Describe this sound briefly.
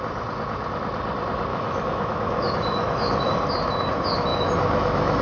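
Engine of the restored pre-war London Transport STL double-decker bus running as it drives along the road, rising in pitch as it pulls, with two short dips in the sound.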